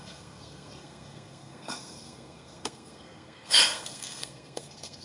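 Short sharp taps come about once a second, the loudest about three and a half seconds in, over a steady low hum.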